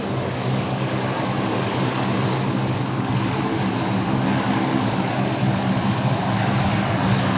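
Four-engine turboprop C-130 Hercules transport running with a steady droning hum, slowly growing a little louder.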